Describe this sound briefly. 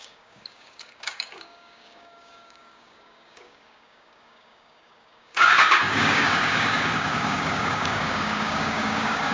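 2002 Honda Interceptor 800 V4 engine with an aftermarket Staintune exhaust. There are a few clicks at the controls.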